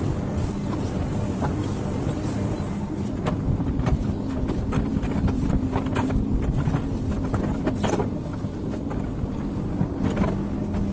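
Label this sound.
excavator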